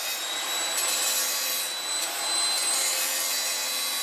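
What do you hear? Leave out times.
Large electric angle grinder grinding the steel edge of a riding mower blade to sharpen it, with a high whine.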